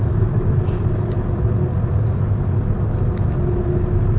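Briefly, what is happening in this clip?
A steady low mechanical hum and rumble.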